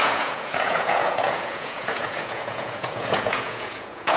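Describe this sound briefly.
Skateboard wheels rolling over concrete with a steady rumble, broken by several loud clacks of the board hitting the ground.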